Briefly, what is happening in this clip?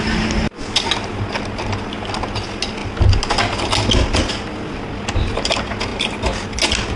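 A key being worked in a door lock: a run of sharp metallic clicks and knocks.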